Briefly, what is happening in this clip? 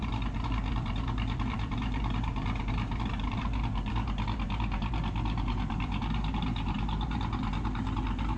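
Dodge Dakota R/T's V8 engine idling steadily while it warms up toward fan temperature, with a low, even exhaust drone.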